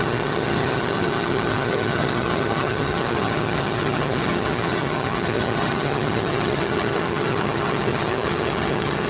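Robot vacuum-mops running their suction fans and drive motors in a steady whir as they start a cleaning run.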